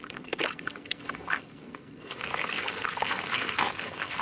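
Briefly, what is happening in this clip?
Hands crumbling wet sand-and-dirt chunks over a tub of muddy water: gritty crackling and crunching mixed with sloshing, splashing and the trickle of sand and water falling back into the tub.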